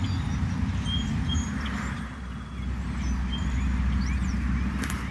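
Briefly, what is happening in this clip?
Low wind rumble on a phone's microphone.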